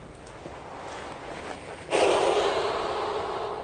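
A person breathing out close to the microphone: a soft hiss that starts suddenly about two seconds in and fades away over the next two seconds.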